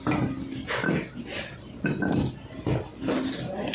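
Spice ingredients dropped by hand into a clear plastic food-chopper bowl and handled on the counter: a few light, scattered knocks and clatters.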